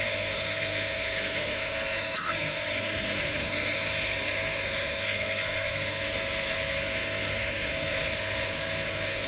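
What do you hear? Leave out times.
Gas torch flame hissing steadily while gold foil is burnished onto the heated copper cabochon.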